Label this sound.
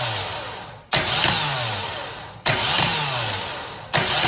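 starter motor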